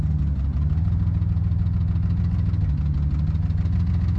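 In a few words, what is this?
car engine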